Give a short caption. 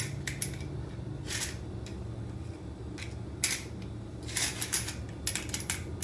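Metal jingles of a small tambourine rattling in short, irregular bursts as a kitten paws and bats at it.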